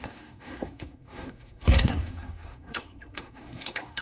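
Socket wrench working the 14 mm alternator pivot bolt: a single sharp metal clank about two seconds in, with scattered clicks of the tool and socket before and after.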